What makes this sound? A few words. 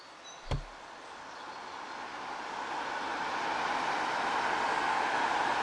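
axe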